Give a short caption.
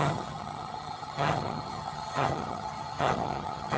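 GWR 5600 class 0-6-2 tank engine no. 5619 pulling away under steam.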